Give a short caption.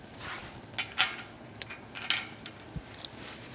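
Scattered light clicks, taps and scrapes of a grease-packed wheel bearing being handled and fitted into a front disc-brake rotor hub on its spindle.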